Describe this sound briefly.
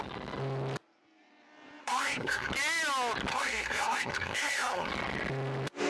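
600cc micro sprint car engines racing, their pitch repeatedly rising and falling as the cars run through the turns, with two short breaks in the sound.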